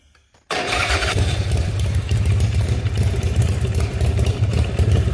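Custom chopper's RevTech V-twin engine firing up immediately about half a second in, then running with a fast, even pulsing beat. It fires right up.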